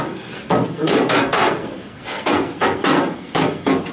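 Boxing gloves smacking leather focus mitts in quick combinations: about ten sharp slaps in clusters of two or three, with a short pause about two seconds in.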